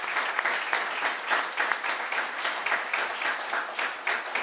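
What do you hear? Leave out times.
A roomful of people applauding, many hands clapping at once.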